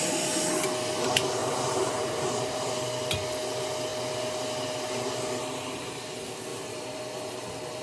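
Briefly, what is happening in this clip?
Bagless upright vacuum cleaner running with a steady motor hum and a constant whine.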